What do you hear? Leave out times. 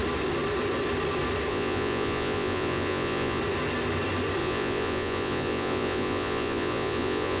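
Space Shuttle solid rocket booster burning at full thrust during ascent, heard through a camera mounted on the booster itself: a loud, steady, dense rush of noise with a steady high tone running through it.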